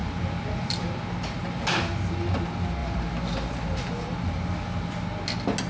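Sharp clicks and light knocks of a screwdriver working the screws and metal parts of a copier's scale plate beside the platen glass, the loudest about two seconds in and two close together near the end, over a steady low hum.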